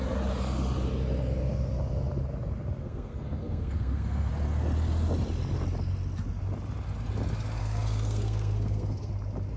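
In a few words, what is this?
car engine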